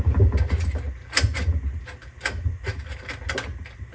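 Dual F20T12 fluorescent fixture starting up on new tubes: a low hum with sharp clicks about once a second as the tubes flicker on and off without striking steadily.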